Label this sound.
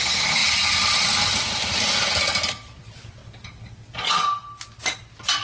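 cordless drill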